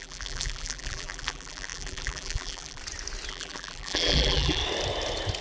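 Rustling and scattered light clicks, then from about four seconds in, a little over a second of water pouring and splashing as a small flint point is rinsed off in the hand.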